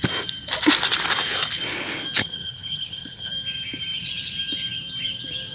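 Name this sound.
lighter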